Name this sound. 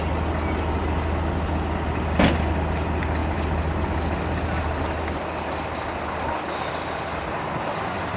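truck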